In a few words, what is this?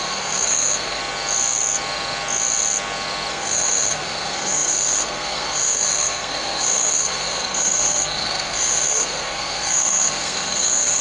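cricket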